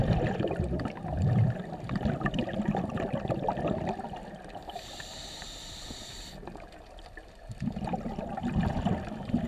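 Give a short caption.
Scuba diver breathing through a regulator, heard through an underwater camera housing.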